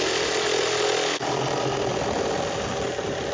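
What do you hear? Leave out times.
Reciprocating saw running steadily as its blade cuts a door opening through the wall of a plastic 55-gallon drum.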